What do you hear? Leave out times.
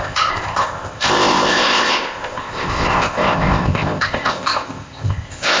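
Handheld cordless power shear cutting a ribbed steel roofing panel, a loud steady mechanical chatter.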